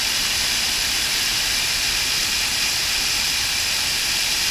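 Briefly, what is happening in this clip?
Tall, thin waterfall falling down a cliff face and splashing: a steady high hiss of falling water and spray.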